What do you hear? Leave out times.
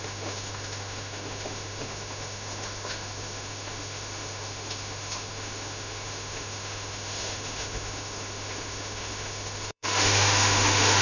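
Ground egusi (melon seed) cooking in stock in a pot, stirred with a wooden spoon: soft liquid bubbling with a few scrapes and knocks of the spoon, over a steady low hum.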